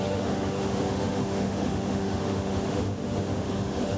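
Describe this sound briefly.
Ski plane's propeller engine running steadily in flight: a constant, even low drone with no change in pitch.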